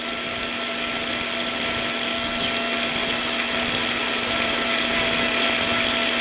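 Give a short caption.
High-speed otologic surgical drill running a burr on mastoid bone, a steady high whine over a hiss that grows gradually louder, as the lateral semicircular canal is drilled open.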